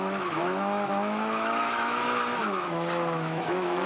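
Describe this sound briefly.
Toyota AE86 Corolla drifting, heard from inside the cabin: the engine revs up and down again and again, and the tyres squeal in several long stretches.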